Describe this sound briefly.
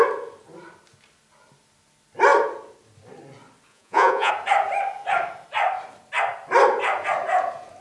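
Dogs barking in repeated bursts.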